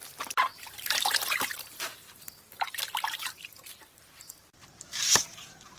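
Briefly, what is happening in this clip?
Hands washing vegetables in a plastic basin of water: splashing, sloshing and trickling in uneven bursts.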